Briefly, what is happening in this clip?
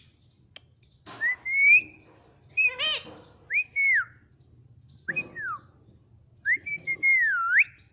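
Indian ringneck parakeet calling in short separate bursts: squawks, and whistles that glide up and down in pitch.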